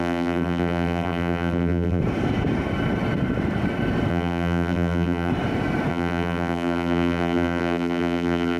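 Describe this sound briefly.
Steel bascule railway bridge's lifting machinery running as the counterweighted leaf moves: a steady low rumble with a faint constant whine over it.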